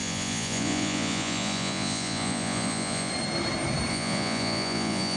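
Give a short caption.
Avro Vulcan's Rolls-Royce Olympus turbojets running on a ground run.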